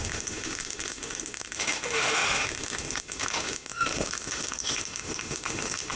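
Mustard seeds, cumin and a dried red chilli sizzling in hot oil in a small pan, the mustard seeds crackling and popping. The sizzle swells briefly about two and a half seconds in.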